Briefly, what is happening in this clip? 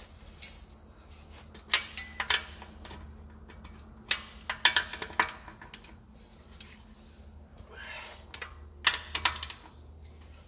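Ratchet wrench and socket on a car's wheel lug bolts, giving scattered sharp metallic clicks and clacks, singly and in short clusters, as the bolts are tightened in a crisscross pattern, over a steady low hum.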